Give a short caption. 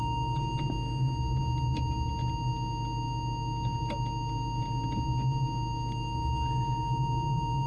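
Steady audio test tone of about 1 kHz, the tone that modulates the FM CB transmitter while its deviation is set, over a low hum, with a couple of faint clicks.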